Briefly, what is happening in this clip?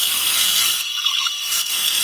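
Bowl gouge cutting away the tenon on the bottom of a large spalted pecan bowl spinning on a wood lathe: a continuous hiss of hard, dry pecan being cut, over a steady whine from the running lathe, with a few brief breaks as the tool is lifted.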